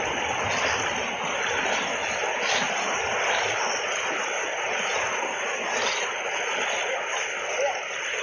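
Fast-flowing muddy floodwater rushing steadily over a track, with splashing from people wading through it.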